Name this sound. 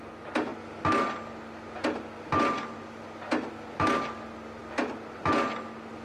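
pile driver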